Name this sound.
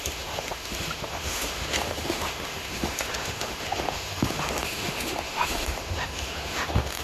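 dog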